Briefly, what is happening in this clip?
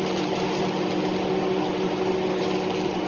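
A steady mechanical hum, a constant low drone with its overtones, with faint crinkling of aluminium foil pressed by hand around a rack of ribs.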